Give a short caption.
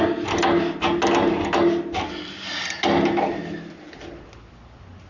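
Wrench tightening the nuts of a new chrome thermostatic radiator valve onto the radiator tail and pipe: a long run of short metallic clicks and creaks in bursts.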